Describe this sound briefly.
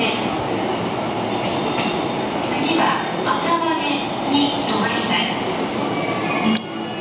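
JR East E233-series electric commuter train running at a station platform, pulling out and another approaching, with station voices over the rail noise.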